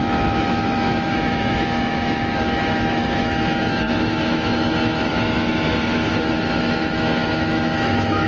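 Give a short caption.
Boeing 737 jet engines at takeoff thrust, heard from inside the cabin.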